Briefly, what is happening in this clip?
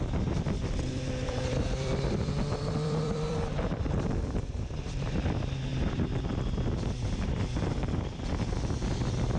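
Triumph Street Triple's three-cylinder engine pulling through the gears on the road, its note rising several times as it accelerates, under heavy wind noise on the rider's microphone.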